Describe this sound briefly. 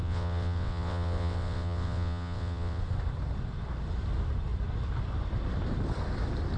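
Wind on the microphone and a boat's engine running steadily, with the splashing of a school of farmed cobia thrashing at the surface of a sea cage.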